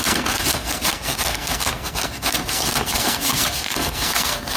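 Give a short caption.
Parchment paper and cloth rubbing and rustling under the heat tool: an irregular run of short, scratchy scuffs.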